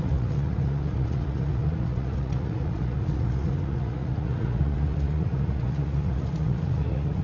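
Steady low rumble and hiss of a commercial gas yakitori grill running with its burners lit and charcoal burning on it, with a few faint scattered ticks.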